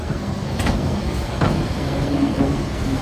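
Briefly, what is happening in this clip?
Vintage trolleybus running past at low speed and drawing up at a stop: a steady low rumble of the vehicle.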